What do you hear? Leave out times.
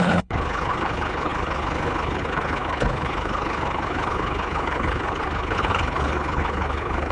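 A tractor engine running steadily.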